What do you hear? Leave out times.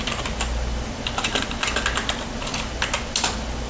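Computer keyboard keys clicking in quick, irregular runs as a search phrase is typed, over a steady low hum.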